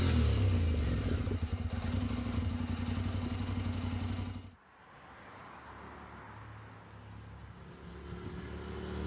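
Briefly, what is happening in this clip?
Honda NC700X's 670 cc parallel-twin engine through a Scorpion Serket stainless slip-on with the dB killer baffle removed.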